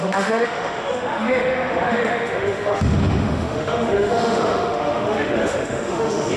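Basketball hall during a stoppage in play: players' voices echo in the large gym, with knocks of a basketball on the hardwood floor and a low thud about two and a half seconds in. Short high squeaks come near the end.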